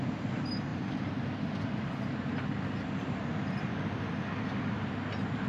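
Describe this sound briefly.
Loaded sugarcane bins of a narrow-gauge cane train rolling steadily past: a continuous rumble of wheels on rail with occasional light clicks.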